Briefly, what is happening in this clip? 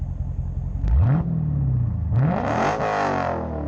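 Dodge Challenger Scat Pack's 6.4-litre HEMI V8, straight through with its mufflers deleted, idling steadily.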